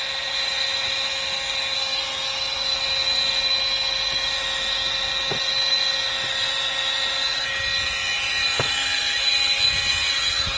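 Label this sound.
multi-tool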